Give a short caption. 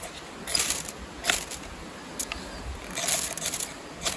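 Ferrocerium rod struck repeatedly against the spine of an ESEE CR 2.5 knife.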